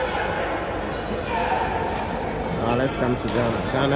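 Voices and crowd chatter echoing in a large sports hall during a badminton match, with a few sharp knocks from rackets hitting the shuttlecock; a man's voice comes in near the end.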